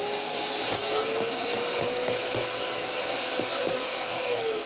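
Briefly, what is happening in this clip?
Electric juicer motor running as chopped vegetables and fruit are fed in. Its pitch drops at each knock and climbs back as the machine takes the produce.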